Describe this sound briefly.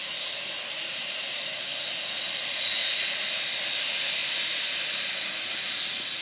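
The jet engines of a Boeing 747 freighter taxiing on the runway make a steady high whine over a rushing hiss, swelling a little a few times.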